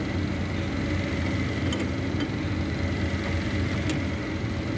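Eccentric-style RMS roller mill running with a steady low machine hum, with a few faint clicks over it.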